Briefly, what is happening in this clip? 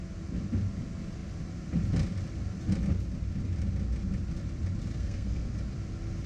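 MBTA Orange Line subway train running, heard from inside the car: a steady low rumble of wheels on rail with a faint steady hum and a few scattered knocks.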